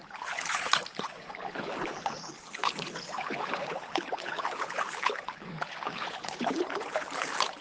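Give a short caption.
Kayak paddle strokes in calm river water: the blades dipping, splashing and dripping at uneven intervals.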